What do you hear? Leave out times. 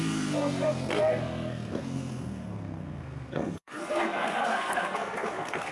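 Motorcycle engine revving up and down as the bike is ridden in stunts, with the chatter of a crowd of spectators underneath.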